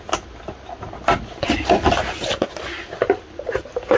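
Handling noise from a hardcover photobook and its box: scattered light taps and clicks as it is lifted out, with a brief rustle about two seconds in.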